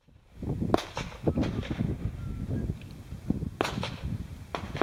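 Gunshots from elsewhere on an outdoor shooting range: a quick string of sharp cracks about a second in, then a few more spaced out near the end. A low rumble runs underneath.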